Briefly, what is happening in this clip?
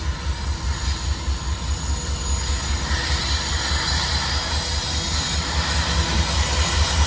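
Freight train passing on a curve.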